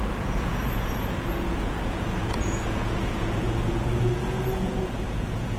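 Street traffic noise with a vehicle engine running at a low, steady hum. A single sharp click comes about two and a half seconds in.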